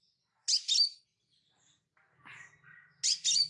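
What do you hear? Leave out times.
Crimson sunbird (kolibri sepah raja) calling.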